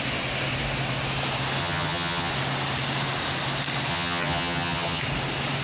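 Steady outdoor ambience: a constant rushing hiss with a low, steady hum under it, and a few faint clicks between about three and a half and five seconds in.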